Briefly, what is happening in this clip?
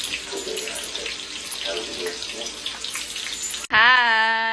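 Scratchy, crackling noise close to the microphone.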